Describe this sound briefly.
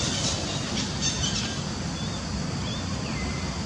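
Young long-tailed macaques squealing in short, high cries while play-fighting, over steady background noise.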